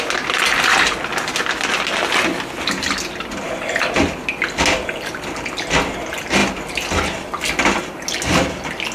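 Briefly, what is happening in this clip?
Water splashing in a kitchen sink as something is rinsed and handled, with clatters and clicks.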